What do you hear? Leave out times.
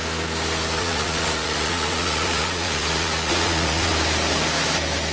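Cessna 172's piston engine and propeller droning steadily, heard from inside the cockpit in flight.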